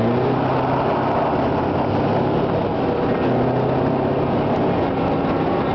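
Heavy truck's diesel engine running steadily at speed, heard from outside the cab with wind and road rush over it.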